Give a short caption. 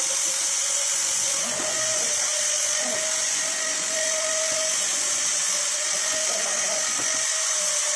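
A handheld angle grinder with a sanding disc, shaping a wooden cricket bat blank.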